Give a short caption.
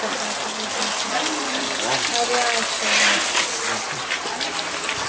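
Water from a garden hose spraying in a steady hiss onto bears and the floor of their cage, with voices talking in the background.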